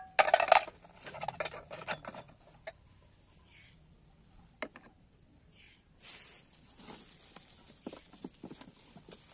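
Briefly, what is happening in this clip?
Pieces of a DS-308 camping cookware set being handled and set down on a table: scattered clicks and knocks of light plastic bowls and aluminium pots and lids.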